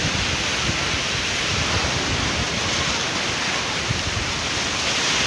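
Sea waves breaking and washing onto the shore, a steady rushing noise, with wind rumbling on the microphone.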